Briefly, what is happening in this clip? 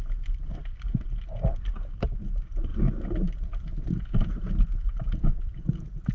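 Underwater sound picked up through a diving camera's housing while swimming over a reef: irregular clicks and crackles over a low rumble.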